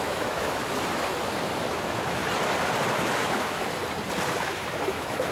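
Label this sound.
waves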